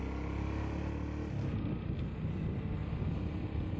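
Motor scooter engine running while it is ridden, with a steady hum that turns to a rougher rumble about one and a half seconds in, mixed with wind noise on the microphone.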